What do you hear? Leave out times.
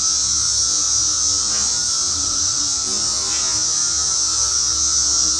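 Honeybees swarming over an open brood frame, buzzing as a steady hum under an even hiss, with no breaks.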